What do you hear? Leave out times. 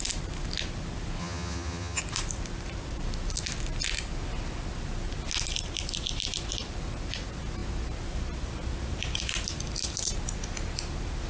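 Fingers cracking and peeling the shells of roasted chestnuts: short clusters of sharp crackling snaps with quiet pauses between.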